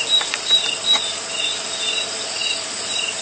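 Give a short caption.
Night chorus of crickets and other insects.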